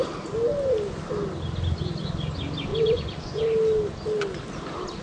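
A pigeon cooing in the background: a series of soft, low coos, one drawn out longer in the middle of the phrase. Faint high chirps of a small bird come in briefly in the first half.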